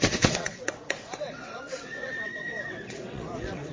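Grey Arabian mare whinnying with one held call about one and a half seconds in. It follows a quick run of sharp rattling clicks at the start.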